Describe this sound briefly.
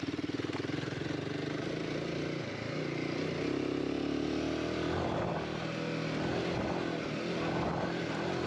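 Royal Enfield Himalayan 450's single-cylinder engine running under way, its revs repeatedly rising and falling with the throttle.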